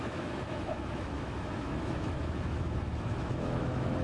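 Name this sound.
car engine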